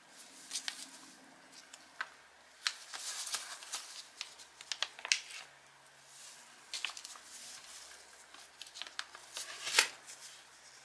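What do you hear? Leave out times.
Nitrile-gloved hands handling a small resin-coated handle scale and pressing thin metal strips into its grooves on kraft paper: scattered light clicks, taps and paper rustles.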